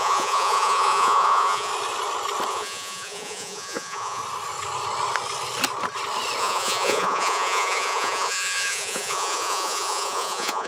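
Huina radio-controlled dump truck's electric motor and gearbox whining steadily as it drives with a load of dirt. The whine cuts out briefly twice, about three seconds in and again about eight and a half seconds in, as the throttle is let off.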